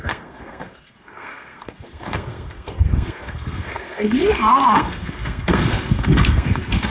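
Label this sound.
footsteps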